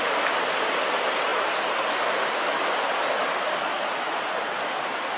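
Mountain stream, running full after the previous day's rain, rushing steadily over boulders and small cascades.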